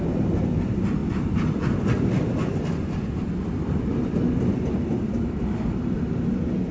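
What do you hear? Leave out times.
Freight train of covered sliding-wall wagons rolling past: a steady rumble of wheels on rail.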